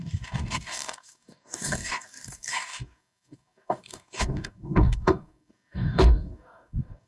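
Rustling and shuffling from a person moving about in a car's driver's seat, followed by several dull thumps, the loudest about five and a half seconds in.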